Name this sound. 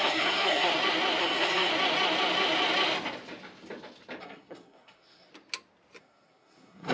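truck horn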